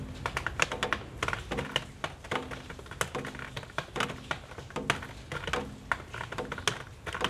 Punto Franco Nord, Trieste, Italy - rain rops percussion
Punto Franco Nord, derelict workshop building, percussive rain drops falling on a bunch of metal pieces and plastic
(SD702, AT BP4025)